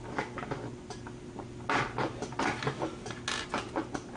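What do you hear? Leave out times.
Sharp plastic clicks and knocks as a dead battery-powered Crayola Crayon Carver is handled and checked, its motor silent.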